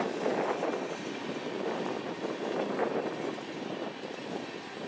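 Freight train tank cars rolling past: a steady rumble of steel wheels on the rails, with a few clacks as the wheels cross rail joints.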